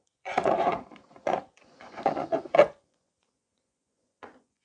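Knocks and scrapes of a practice nail tip on its stand and tools being handled on a tabletop, as the tip is set in to be cured under the gel lamp; several short scuffs over about two seconds ending in a sharp click, then a couple of faint ticks near the end.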